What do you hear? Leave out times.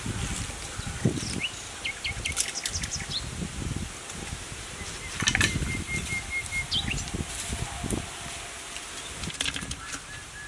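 Hands rustling and dropping lemongrass and other herbs and vegetables into a clay pot: irregular rustling and soft knocks.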